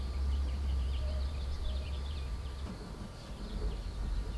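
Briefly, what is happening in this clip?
Birds calling outdoors: a busy run of short chirps that sweep up and down.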